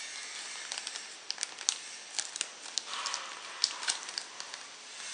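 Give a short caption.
Thin clear plastic wrapping crinkling and crackling as hands peel it off.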